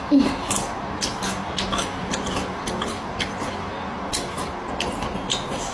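Close-up mouth sounds of someone eating raw petai beans and fresh vegetables: an irregular string of short, crisp crunches and lip smacks, with one louder short sound just under half a second in.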